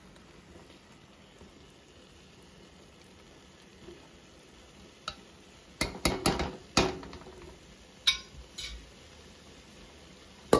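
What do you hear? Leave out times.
Metal spoon stirring and scraping through fried fish and cooked squash in a metal pot, with faint sizzling underneath.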